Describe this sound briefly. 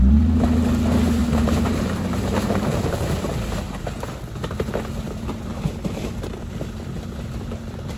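Jeep Wrangler engines running as the SUVs drive through a frozen creek.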